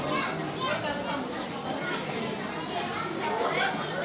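Many children's voices chattering at once in a large hall, fairly quiet, with no recitation going on.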